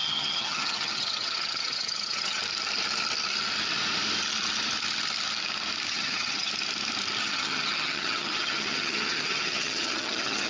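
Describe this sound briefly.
Engines of a large group of motorcycles passing close by, getting louder.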